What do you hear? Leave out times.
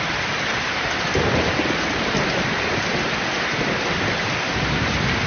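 Steady rain with low rolls of thunder.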